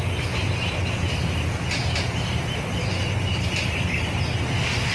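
Rural outdoor ambience: a steady low rumble with a few faint, short high chirps now and then, typical of birds.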